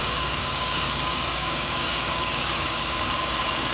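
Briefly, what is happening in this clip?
Sawmill machinery running steadily, an even mechanical drone with a faint steady whine.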